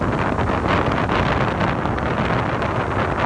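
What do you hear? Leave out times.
Wind buffeting the microphone in steady gusts, over the wash of small ocean waves breaking and running up the shore.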